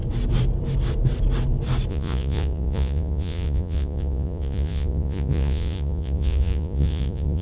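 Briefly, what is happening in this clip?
Colored pencil scratching on paper in quick, repeated short strokes as fine, long feather lines are drawn, over a steady low hum.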